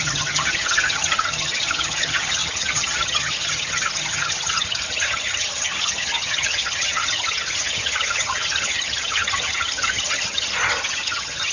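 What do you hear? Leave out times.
Water trickling and splashing steadily in a fish pond, a continuous fine splashy hiss.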